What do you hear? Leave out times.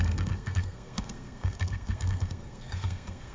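Computer keyboard typing: a run of faint, irregular keystrokes as a command is typed.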